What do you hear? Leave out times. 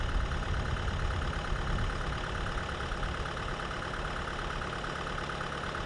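Kubota M6040SU tractor's diesel engine running steadily at idle, its tone shifting a few times.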